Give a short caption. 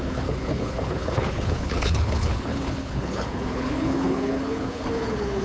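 Caterpillar 335 Next Gen excavator's diesel engine running under load, with scattered knocks and scrapes of rock.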